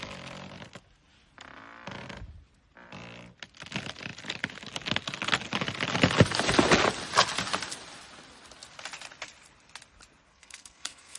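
A leafless tree cracking and splintering as an African elephant pushes it over: a run of snaps, then a loud crash of breaking trunk and branches midway, then scattered snaps of twigs as it settles.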